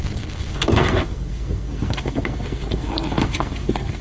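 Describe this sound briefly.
Things knocking and clattering against a stainless steel kitchen sink, with swishing and scrubbing in soapy water.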